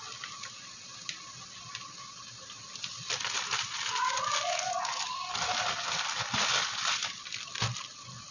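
Diced lamb, garlic, onion and tomato sautéing in oil in a stainless steel pot: a crackling sizzle, busiest through the middle, with one sharp pop about three quarters of the way in.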